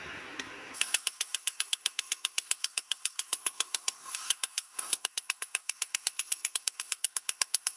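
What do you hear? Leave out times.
Hand hammer striking hot 5160 high-carbon spring steel on a section of railroad rail used as an anvil.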